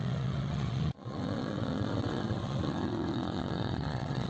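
Motorcycle engines running at low speed for about a second, then an abrupt break in the sound. After it, a small scooter engine runs slowly close by and rises in pitch near the end.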